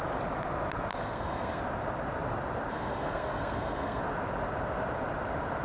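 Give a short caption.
Stream water rushing steadily over a low concrete weir and between stepping stones.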